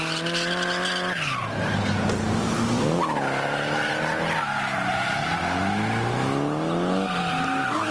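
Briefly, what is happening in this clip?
Drift cars' engines revving hard and falling back over and over as the cars slide sideways through the corners. Tyres squeal throughout.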